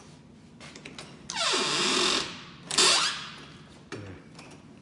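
Newly installed panelled interior door being worked: two loud scraping sweeps about a second apart, the second the louder, then a light knock.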